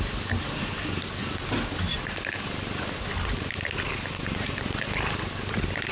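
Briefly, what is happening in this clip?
A domestic cat purring softly while it rubs its cheek and whiskers against a rubber-bristled self-grooming brush.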